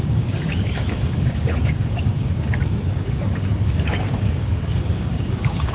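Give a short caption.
Wind rumbling on the microphone, with scattered short splashes and clicks as a hooked fish is reeled in through the water.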